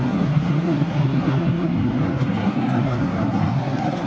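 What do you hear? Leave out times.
Engines of several banger race cars running together as the pack races round the track, a dense mix of engine notes rising and falling in pitch.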